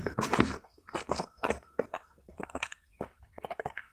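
A person chewing a mouthful of fried fish and rice close to the microphone, with a run of short, irregular chewing sounds about two to three a second.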